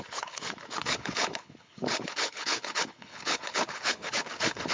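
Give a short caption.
Carrots being grated by hand on a stainless-steel box grater.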